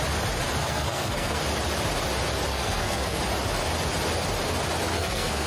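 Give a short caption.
Steady, even rushing noise that stays unchanged throughout.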